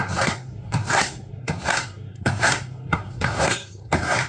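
Kitchen knife being sharpened on a knife sharpener: a regular series of short metal-on-metal scraping strokes, about one every two-thirds of a second.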